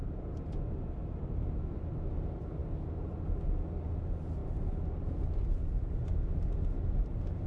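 Road noise inside a moving car's cabin: a steady low rumble of tyres and engine at cruising speed, with a few faint clicks.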